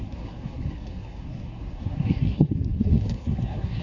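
Hooves of a Clydesdale heavy horse thudding on dry, loose tilled soil as it walks pulling a plough, with scattered knocks and a louder knock about two and a half seconds in.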